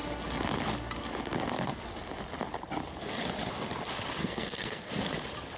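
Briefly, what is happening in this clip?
Gloved hands scraping and pulling at soil, roots and dry leaves around a buried object, giving an uneven crackling and rustling with scattered small clicks.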